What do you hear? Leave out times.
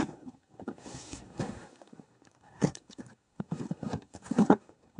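A cardboard shipping box being opened with scissors: blades cutting through packing tape, with irregular scraping, crackling and knocks as the cardboard and its flaps are handled.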